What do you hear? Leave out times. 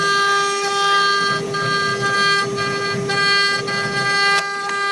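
CNC router spindle running with a steady high whine as a tapered engraving bit carves a relief into the board.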